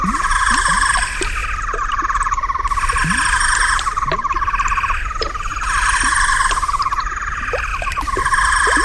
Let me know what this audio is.
Alien swamp
Alien ambience that resembles "swamp" sounds usually heard in works of fiction.
Made by modifying some of my recordings (crickets chirping and water lapping).
Aside from crickets, no other animal species were recorded to create this sound.
•Credit as Patrick Corrà
•Buy me a coffee